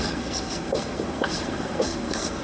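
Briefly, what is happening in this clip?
Dry-erase marker writing on a whiteboard: a string of faint, short squeaks and scrapes, one for each stroke of the letters.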